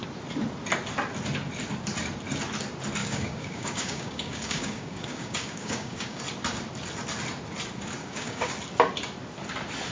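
Paint roller working thick roll-on bed liner coating in its tray and across a corrugated truck bed floor: a steady stream of small, irregular sticky crackles, with one sharper click about nine seconds in.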